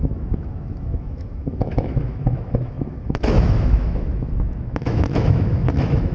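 Aerial firework shells bursting: a series of sharp booms over a continuous low rumble, the loudest about halfway through and several more close together near the end.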